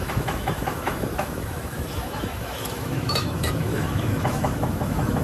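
Busy restaurant din with a quick run of regular knocks, about four a second, through the first second and a half, then a few scattered clicks.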